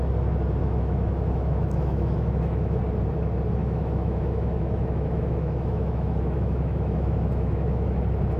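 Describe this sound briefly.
Kenworth W900L semi truck's diesel engine running steadily at road speed, with tyre and road noise.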